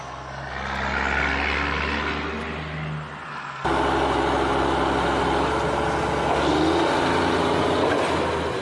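Vehicle engine sound running steadily, dubbed over the toy-truck footage. About three and a half seconds in it switches abruptly to a louder, brighter engine sound.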